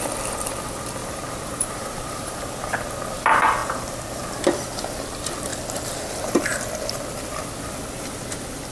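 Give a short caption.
Wooden spoon stirring split moong dal into frying tomatoes and onion in a stainless steel Instant Pot insert, with a few knocks and scrapes against the pot.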